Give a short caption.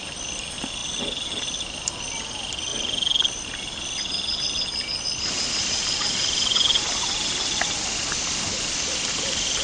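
Night insects chirping in short, evenly repeated pulses, over soft rustling and scattered small clicks from wild boar rooting and stepping in leaf litter.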